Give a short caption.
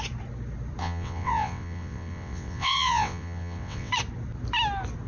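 A long-haired tabby-and-white cat meowing over and over: about fourteen short meows, most falling in pitch.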